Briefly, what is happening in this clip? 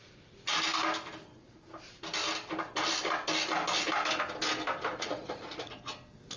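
Intermittent metallic clinking and rattling of a socket wrench and box wrench working nuts and bolts loose from the sheet-steel flail housing of a chipper shredder, in several short clusters with quiet gaps between.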